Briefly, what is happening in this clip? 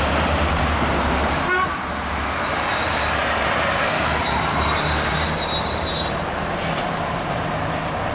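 City buses passing one after another, diesel engines running and rising in pitch as they pull away, with traffic noise throughout.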